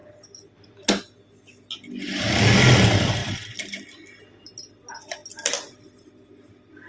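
Industrial single-needle sewing machine running a short burst of stitching near the middle, swelling up and dying away over about a second and a half. A sharp click comes about half a second in, and a few light clicks follow a couple of seconds later.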